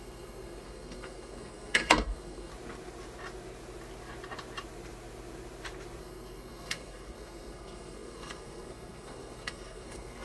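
Light scattered clicks and taps of hands and small tools working wires on a radio chassis, with a louder clatter of knocks about two seconds in, over a steady low hum.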